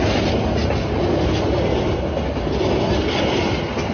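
Steady rumble and rattle of dense road traffic: engines and rolling vehicles mixed together, with no single source standing out.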